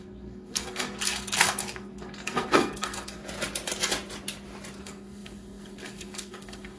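Rapid clicking and tapping of kitchen work, dense for a few seconds and then sparser, over a steady low hum.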